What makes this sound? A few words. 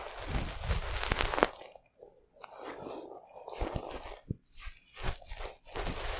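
ear pick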